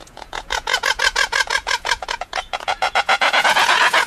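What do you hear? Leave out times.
Seabird calls from several spliced recordings.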